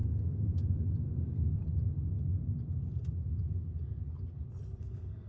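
Low rumble of road and engine noise inside a moving car's cabin, with a few faint clicks, easing off toward the end.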